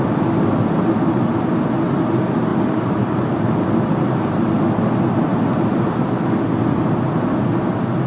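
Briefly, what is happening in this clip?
Fiat 500 TwinAir's 875 cc turbocharged two-cylinder petrol engine and tyre noise, heard from inside the cabin while driving along.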